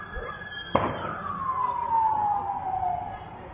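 A single firework bang about half a second in, followed by a siren wail sliding steadily down in pitch over about two seconds.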